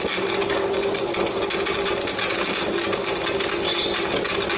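Water boiling hard in a stainless-steel saucepan on a gas stove: steady, rapid bubbling and ticking over a steady hum.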